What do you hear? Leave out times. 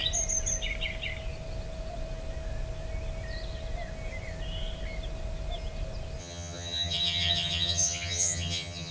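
Nature ambience of birdsong.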